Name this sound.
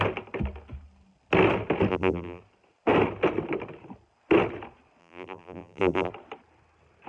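firewood logs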